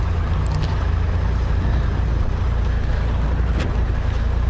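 Honda Gold Wing GL1500's flat-six engine running steadily at low revs while the bike is manoeuvred at walking pace.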